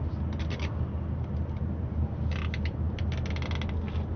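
Plastic zip ties being cinched around the bottom of a truck's shock absorber boot: quick runs of ratcheting clicks as each tail is pulled through its lock, once about half a second in and in longer runs between two and four seconds in. A vehicle engine runs with a steady low rumble underneath.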